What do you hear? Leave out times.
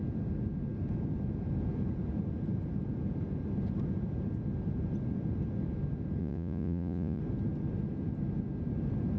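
Steady cabin noise of a Boeing 767-300 climbing out after takeoff, heard from a window seat over the wing: a deep, even rush of engine and airflow noise, with a faint steady high tone above it.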